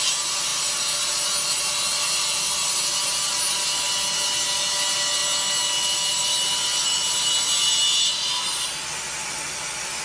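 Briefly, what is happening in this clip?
A circular saw blade on a CNC router's spindle head cutting a wood panel: steady cutting noise with a high whine.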